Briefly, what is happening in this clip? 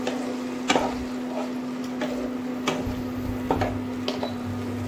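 Vegetables and tomato ketchup sizzling in a non-stick wok over a steady low hum.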